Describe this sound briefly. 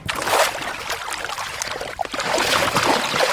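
A large lake trout thrashing and splashing at the water's surface beside a boat as it is scooped into a landing net.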